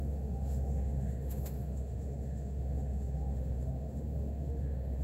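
An insect chirping faintly in a regular high-pitched pulse, a few times a second, over a steady low hum.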